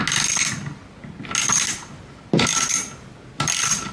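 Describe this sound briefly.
Small clicks and taps of parts and screws being handled on an opened Kenmore 158 sewing machine.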